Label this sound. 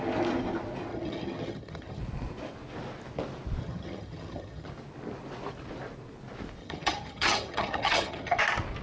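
bed sheets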